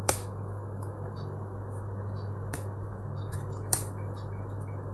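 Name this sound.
box opening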